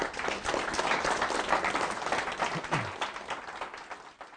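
A small audience applauding, strong at once, tapering over the last couple of seconds, then cut off abruptly near the end.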